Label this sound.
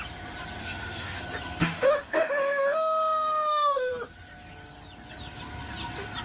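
rooster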